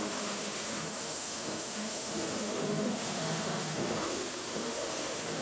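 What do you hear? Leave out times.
High-pressure washer jet spraying caked mud off an excavator's steel tracks: a steady, loud hiss of water over a steady machine hum.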